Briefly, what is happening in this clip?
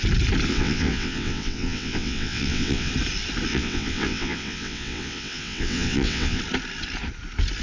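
Mountain bike riding down a rough, technical dirt trail: tyres rolling over rocks and roots and the bike rattling, with sharp knocks from impacts.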